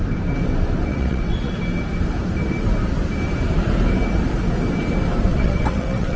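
City street ambience: a steady low rumble of vehicle traffic, with a faint high-pitched beep repeating at an even pace.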